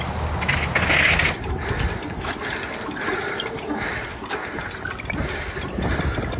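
Transition Smuggler mountain bike being ridden downhill: tyres rolling and scuffing over dirt and rock, with scattered clicks and rattles from the bike and a louder rush of tyre noise about half a second in.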